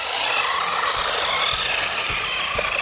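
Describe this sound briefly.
Small electric motor of a Carrera Mario Kart 1/18-scale RC car whining as it drives, its pitch rising and falling with the throttle.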